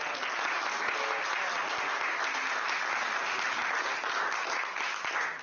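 Audience applause, steady clapping that stops sharply near the end.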